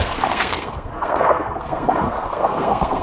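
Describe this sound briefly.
River water rushing and splashing.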